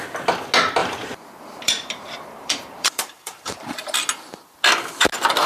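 Metal clicks, clanks and rattles as a steel swivel trailer jack is worked loose and lifted off a boat trailer's tongue, with sharp knocks about one and a half, two and a half and four and a half seconds in.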